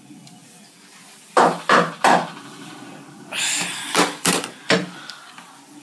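Knocking on a door: three loud, quick knocks about one and a half seconds in, then a brief scrape and three more sharp knocks about halfway through.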